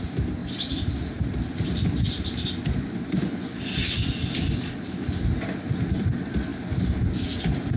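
Computer keyboard keys clicking at irregular intervals as text is typed, over faint low background noise.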